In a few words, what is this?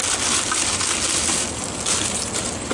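plastic wrap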